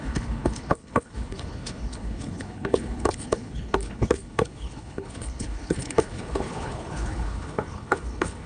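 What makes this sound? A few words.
kitchen utensils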